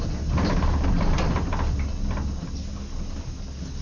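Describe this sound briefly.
Steady low hum of a cable-car gondola riding the moving haul rope.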